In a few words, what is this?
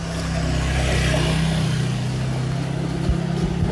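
motorbike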